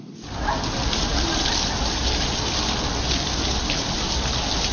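Fountain water splashing steadily into its basin, a rain-like hiss that starts suddenly about half a second in.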